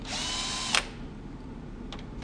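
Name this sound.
power screwdriver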